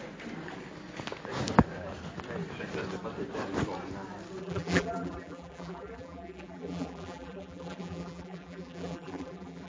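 Indistinct background voices and room noise in an office waiting hall, with a few sharp clicks or knocks, the loudest about one and a half seconds in and another about four and a half seconds in.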